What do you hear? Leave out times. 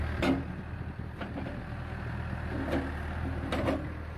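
Diesel engine of a Cat 416D backhoe loader running steadily at idle, its hum growing louder and softer a few times, with a few sharp clanks.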